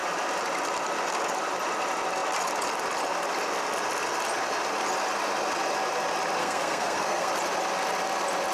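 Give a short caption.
RC car's motor and gear drivetrain whining steadily with a gritty gear rattle as it drives over dirt.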